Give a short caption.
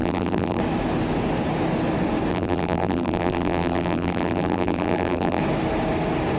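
Tokaido Line New Rapid Service electric train heard from the driver's cab while running at speed: a steady rumble of wheels on rail under a steady motor hum.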